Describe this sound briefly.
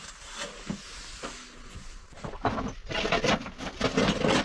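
Digging into hard earth and stone with a wooden-handled hand tool: irregular strikes and scrapes, with loose soil and stones rattling down.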